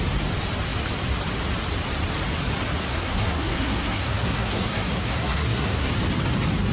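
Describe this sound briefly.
Heavy rain pouring steadily, with thunder.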